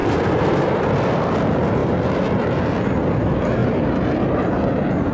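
Steady jet roar of Blue Angels F/A-18 Super Hornets flying past, the high hiss thinning slightly after about three seconds.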